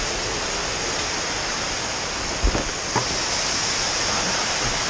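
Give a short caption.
Small waterfall and creek rushing over rocks, a steady wash of falling water.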